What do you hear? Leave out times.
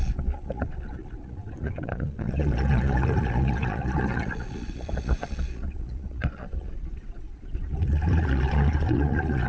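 A scuba diver breathing through a regulator underwater.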